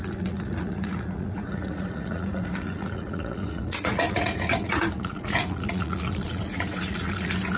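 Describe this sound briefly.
Tap water spraying into a stainless steel kitchen sink over a pile of blue swimmer crabs.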